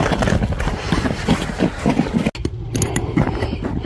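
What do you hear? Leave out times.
Bell tent fabric rustling under gloved hands, with snow crunching underfoot, in a run of irregular crunches and rustles.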